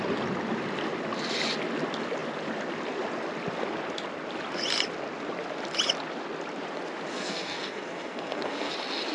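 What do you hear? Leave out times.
River water rushing steadily past, a shallow fast-flowing trout stream. A few brief sharp clicks.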